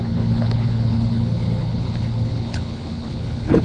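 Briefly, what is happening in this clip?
Scattered metallic clicks and knocks from hands and parts on an exposed rear drum brake assembly (shoes and springs).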